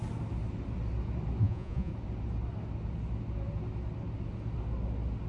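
Steady low mechanical hum and rumble that holds an even level throughout.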